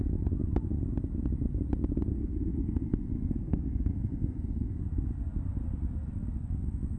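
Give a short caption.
Deep rumble of the Vulcan Centaur rocket's two BE-4 engines and solid rocket boosters in flight, fading slowly as it climbs away.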